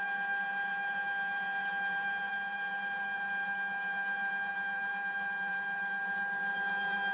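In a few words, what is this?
3D printer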